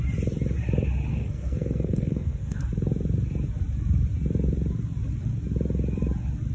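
Orange tabby house cat purring close up in a steady rhythm of swells with each breath in and out, a sign that it is content while being stroked.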